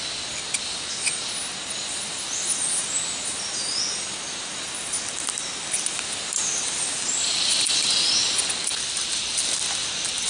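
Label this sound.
knife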